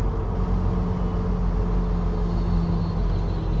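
Volvo semi truck's diesel engine running as the truck rolls along: a steady, even low drone.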